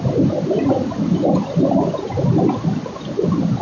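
Shallow stream water gurgling and burbling over rocks, an uneven, low bubbling that runs on without pause.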